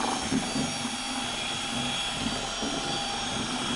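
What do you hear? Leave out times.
Compact brushless cordless drill running steadily with a paddle mixer, stirring two-part epoxy resin and hardener in a plastic bucket, with a few short knocks along the way.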